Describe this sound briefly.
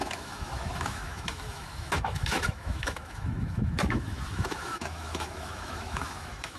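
Skateboards rolling on concrete, with repeated sharp clacks of the boards striking the ground as tricks are popped and landed.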